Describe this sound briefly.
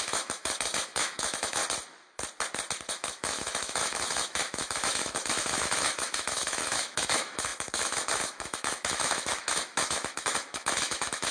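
A long string of firecrackers going off on the ground in a rapid, unbroken chain of bangs.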